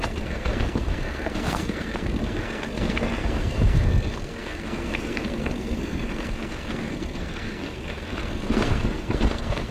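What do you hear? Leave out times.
Scott Spark 950 mountain bike on Maxxis Dissector tyres rolling over a dirt singletrack: a steady low rumble of tyres on dirt and air rushing past, with occasional clicks and rattles from the bike over bumps.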